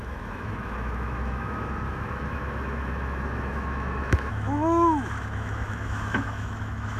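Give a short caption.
Small tugboat's engine running steadily with a low hum.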